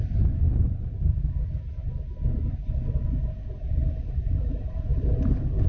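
Cabin noise of a manual car under way: a low, uneven rumble of engine and tyres on the road, with a faint thin whine through the middle seconds.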